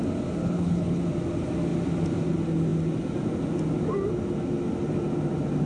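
Boeing 737-700's CFM56-7 turbofan engines at low taxi thrust, heard from inside the cabin as a steady drone with a few held low tones.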